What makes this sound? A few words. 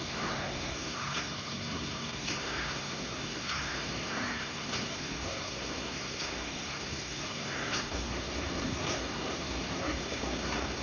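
simmering curry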